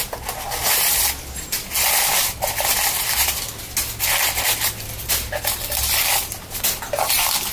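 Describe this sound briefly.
Crumpled paper packing rustling and crinkling in irregular handfuls as it is pulled out of a wooden clock case.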